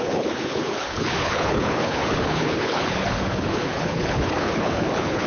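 Wind buffeting the microphone over the wash of sea water, with a jet ski's engine running as it speeds away through the shallows.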